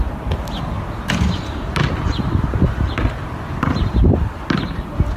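Basketball being dribbled on asphalt: a series of sharp bounces, roughly one every half second to second.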